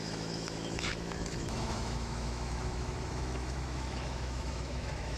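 Premier Padmini taxi's small petrol engine running, heard from inside the cab. It gets louder and steadier about a second in as the car gets going, and there is a short click around the same moment.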